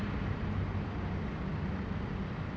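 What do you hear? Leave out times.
Steady low rumble of road traffic and vehicle engines.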